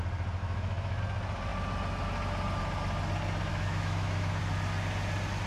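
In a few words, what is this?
truck engine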